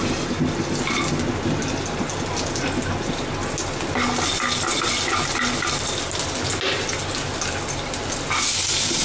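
Garlic cloves frying in mustard oil in a karahi, a soft, steady sizzle with scattered small pops. The sizzle grows louder and fuller near the end.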